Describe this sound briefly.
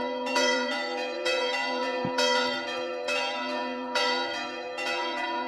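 Several church bells ringing together in a full peal, their strikes overlapping in an even, steady rhythm.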